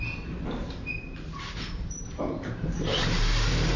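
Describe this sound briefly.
Scattered knocks and taps as fibre-cement boards are worked into place on a metal-stud wall.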